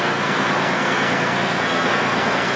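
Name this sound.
tractor engine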